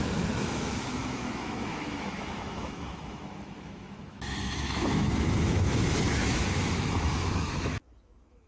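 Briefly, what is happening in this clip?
Cars driving through a flooded ford, water splashing off their wheels over engine noise, in several short clips that cut abruptly from one to the next.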